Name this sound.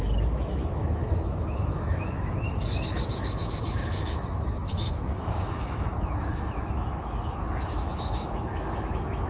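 birds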